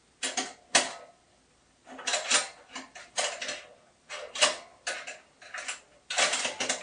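Stainless steel clothespin hooks rattling against a wire dish rack and snapping shut as a dishcloth is pinned up: a string of short metallic clinks and rattles with pauses between them.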